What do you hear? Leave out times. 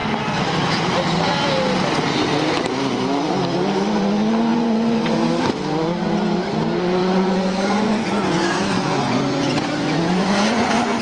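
Several touring autocross cars racing on a dirt track. Their engines rev up through the gears, the pitch climbing and dropping back at each shift over and over, with overlapping engines and loose-surface tyre noise.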